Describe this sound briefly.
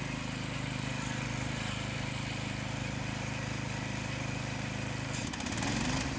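Toro TimeCutter SS3225 zero-turn mower engine running steadily just after starting.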